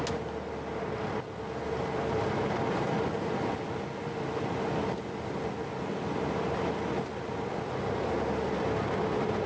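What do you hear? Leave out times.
Car driving along a road, heard from inside the cabin: a steady rush of road and engine noise with a constant hum, swelling and easing a little now and then.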